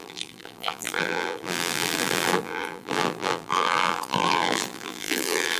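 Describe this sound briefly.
Close-up eating sounds: wet chewing and mouth noises from someone eating spicy kimchi stew with rice. Spoon and dish clinks are among them.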